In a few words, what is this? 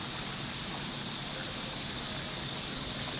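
cicada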